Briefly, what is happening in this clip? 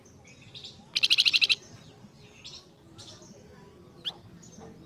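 Caged male flamboyan bird (tledekan jati) singing.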